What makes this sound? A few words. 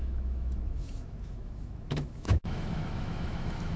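car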